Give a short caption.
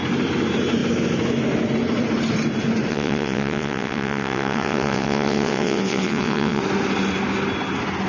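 Mobile crane's engine running loudly and steadily.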